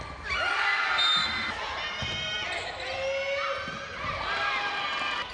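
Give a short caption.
Athletic shoes squeaking on the hardwood court floor many times as handball players run and cut, with the thud of the handball bouncing and players' voices calling out.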